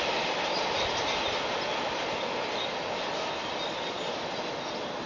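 A freight train's wheels running on the rails as it moves away, a steady rolling noise that slowly fades.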